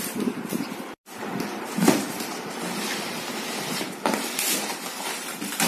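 Cardboard carton being opened by hand: packing tape tearing and cardboard flaps rustling and scraping, with a few louder rips.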